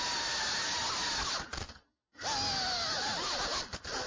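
FPV racing quadcopter's brushless motors whining loudly, the pitch rising and falling as the throttle changes. About halfway through, the sound fades and cuts out completely for a moment, then comes back with quick swoops in pitch.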